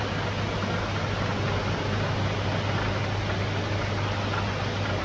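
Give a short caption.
Motor-driven lens grinding machine running steadily, a constant electric hum under the even noise of the water-fed flat grinding wheel spinning.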